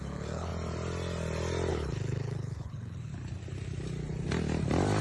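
LEM 300 dirt bike engine revving hard with the rear wheel spinning in grass and dirt, rising and falling in pitch over several surges. It cuts off suddenly near the end.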